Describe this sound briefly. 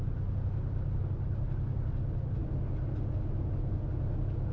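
Semi truck's diesel engine running steadily under heavy load on a gentle climb, heard from inside the cab, with the engine cooling fan running.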